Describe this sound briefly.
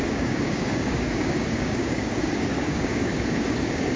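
Muddy river floodwater pouring over a low dam spillway and churning below it.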